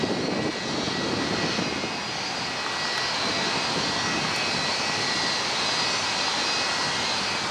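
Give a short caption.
Boeing 757-200 airliner's two Rolls-Royce RB211-535E4B turbofans running as the jet moves along the runway: a steady rushing jet noise with high-pitched whining tones.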